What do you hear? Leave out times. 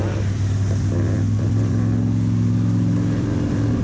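Motorboat engines running loud and steady as powerboats pass close by, their pitch shifting up and down a few times, over a continuous rush of water.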